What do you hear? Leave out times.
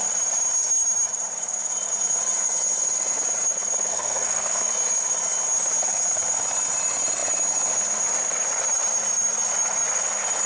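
IAR 330 Puma military helicopter hovering: a steady high turbine whine from its twin turboshaft engines over the continuous rush of the rotor.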